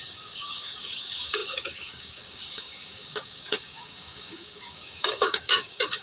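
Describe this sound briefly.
Steel bowls being set down on a wire steaming stand inside a steel kadai.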